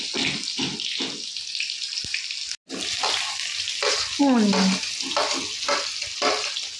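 Hot oil sizzling in an aluminium kadhai with cumin and green chillies; past halfway, chopped onions are slid in off a steel plate and pushed in with a metal slotted spatula, with scraping and clinks over the steady sizzle.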